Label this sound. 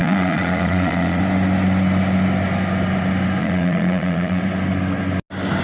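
combine harvester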